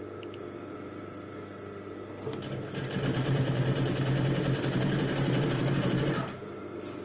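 Electric household sewing machine stitching a seam in one run of about four seconds, starting about two seconds in and stopping sharply about six seconds in.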